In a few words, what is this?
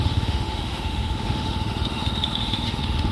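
boat engine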